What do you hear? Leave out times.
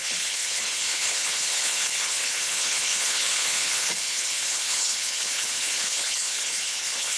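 Soy sauce and vinegar sizzling steadily in hot oil in a nonstick frying pan.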